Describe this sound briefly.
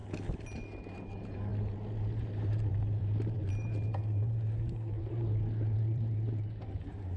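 Mountain bike riding over a dirt trail: tyre and frame rattle with a low wind rumble on the handlebar camera's microphone. A few short, high brake squeals come in now and then, from brakes the rider says are giving him trouble.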